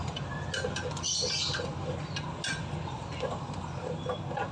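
Screwdriver clicking and tapping against the metal housing and screws of a Shimizu water pump: a few sharp, separate clinks, with a short scrape about one and a half seconds in.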